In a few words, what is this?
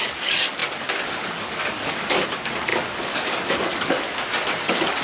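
spray can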